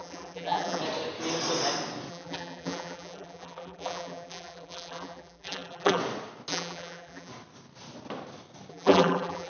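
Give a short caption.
Scattered knocks, taps and thuds of an electrical control panel box being handled, its hinged door swung open and its inside worked on, with people talking in the background.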